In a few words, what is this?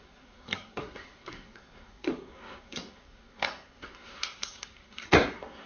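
slime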